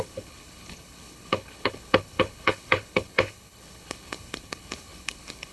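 A hard chocolate spoon being tapped for ASMR: two small knocks, then a quick run of about eight sharp knocks at roughly four a second, followed by lighter ticks.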